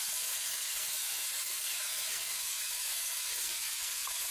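Chopped sickle senna leaves cooking in a hot kadai on a gas stove: a steady, even sizzling hiss.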